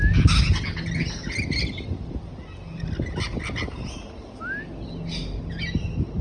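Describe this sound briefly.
Australian king parrot calling with short, sharp squawks, with a few brief rising whistles among them.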